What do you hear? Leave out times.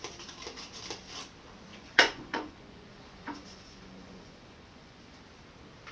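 Handling noise from a soda can.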